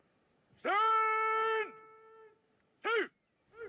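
A man's drawn-out parade-ground shout of a military command, held on one pitch for about a second, with a second voice joining faintly near its end; a short shout follows about two seconds later, and a fainter one just before the end. These are soldiers relaying the order to stand to.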